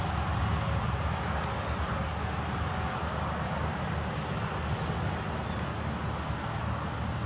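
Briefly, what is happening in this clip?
Low steady drone of a passing airplane that slowly fades away, with a few short, high bird chirps over it.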